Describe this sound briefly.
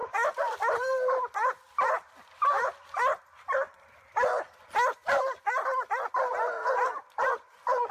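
Several Treeing Walker coonhounds barking treed at the base of a tree, a fast, unbroken run of overlapping barks and bawls: the sign that they have a raccoon treed.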